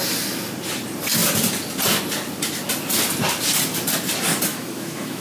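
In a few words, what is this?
puppy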